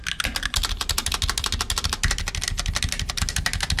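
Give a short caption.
Typing on a HyperX Alloy Origins mechanical keyboard with Aqua tactile switches: a fast, steady clatter of key presses.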